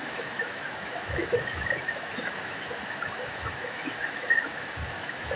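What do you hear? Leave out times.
A muddy river flowing steadily, a constant rushing hiss of moving water, with frequent soft low thumps.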